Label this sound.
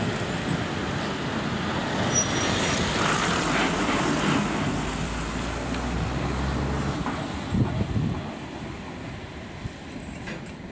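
vehicle horn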